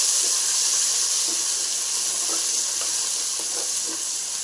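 Shallots, garlic and coriander leaves sizzling steadily in hot oil in a clay pot as a spatula stirs them, with a few light scrapes and taps of the spatula.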